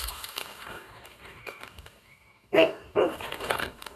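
One short, loud animal call nearly three seconds in, followed by a couple of shorter, fainter calls.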